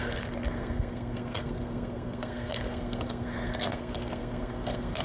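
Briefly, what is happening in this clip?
Knife cutting along a crappie's rib cage: irregular small clicks and scrapes as the blade rides over and catches on the rib bones, with a faint steady hum underneath.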